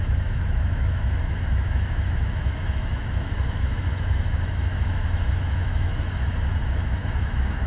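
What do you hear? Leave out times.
Steady low engine rumble from a large ship passing through the harbour.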